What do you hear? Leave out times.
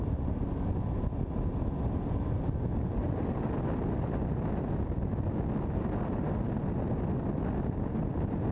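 Heavy wind rush buffeting the microphone of a camera mounted outside on a car's nose at track speed, mixed with the car's running noise.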